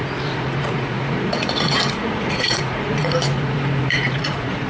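A handful of light clinks of utensils against dishes, the sharpest about four seconds in, over the steady hum of an electric stand fan.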